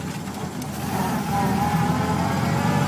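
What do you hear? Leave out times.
Willys-Knight sleeve-valve engine pulling the car along, heard from inside the car.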